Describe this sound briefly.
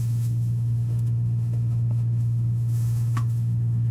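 Steady low drone of a motorboat engine, an unchanging hum. Patches of hiss come and go.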